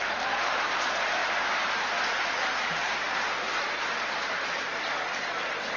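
Large audience applauding, loud and steady, easing off slightly near the end.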